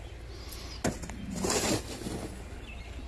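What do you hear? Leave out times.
Metal hoe blade chopping and scraping into dry, sandy earth. There are a few strokes.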